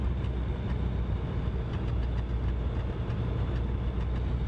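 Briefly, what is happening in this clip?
Vintage farm tractor engines running as the tractors drive past one after another, a steady low drone that shifts in pitch as one gives way to the next.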